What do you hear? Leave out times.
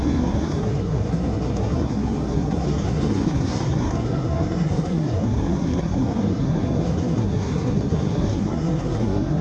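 Cabin noise of a LiAZ-5292.22 city bus under way: steady diesel engine hum and road noise.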